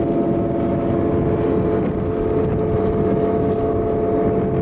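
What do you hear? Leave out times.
Tour boat's engine running under way.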